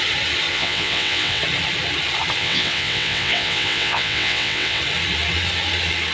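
Aluminium pot of fried vegetables in hot oil sizzling steadily as soaked red lentils (masoor dal) are spooned in from a plastic bowl, with a few light clicks of the spoon against the bowl and pot.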